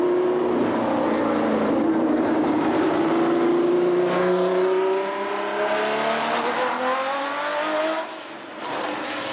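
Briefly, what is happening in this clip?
1972 Tecno PA123/3 Formula 1 car's 3-litre Pederzani flat-twelve engine at high revs on track. The pitch climbs and drops again and again as it accelerates and lifts through the corners.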